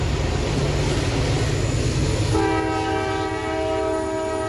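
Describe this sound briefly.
Norfolk Southern coal train led by GE Dash 9 diesel locomotives passing under power, engines running with a steady low rumble.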